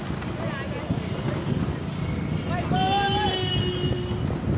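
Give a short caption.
Street traffic heard from a moving scooter: steady road and wind noise.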